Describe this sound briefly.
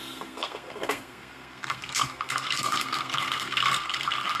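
Ice cubes clinking against a glass jar as iced coffee is stirred with a straw. A few separate clinks come first.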